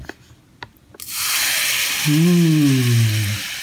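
Water poured from one plastic cup into another over baking soda and citric acid powder, starting about a second in with a sudden steady hiss of pouring and fizzing as the powders react. A few light plastic clicks from handling the cups come before the pour.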